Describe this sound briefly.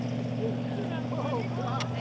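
Motorboat engine running steadily while towing a hydrofoil rider, with wind and water noise; the engine note shifts abruptly a couple of times.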